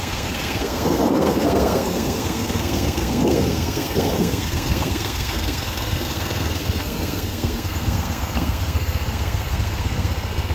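Motorcycle engine running steadily, with two louder swells about one and a half and three and a half seconds in.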